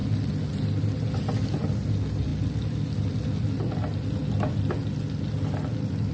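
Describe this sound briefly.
Sauced chicken pieces sizzling in a hot ridged grill pan.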